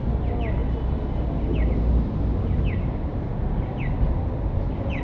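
A pedestrian crossing signal chirping: a short falling chirp repeating evenly about once a second, over a steady low rumble of city street traffic.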